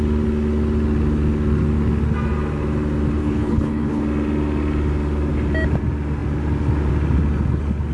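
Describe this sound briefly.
Diesel-hauled commuter train running steadily as it pulls away: a low engine drone with several held tones.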